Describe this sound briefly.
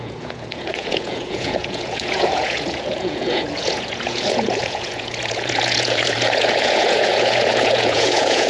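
Creek water splashing and trickling as a bike is taken through a creek, with scattered knocks and rattles.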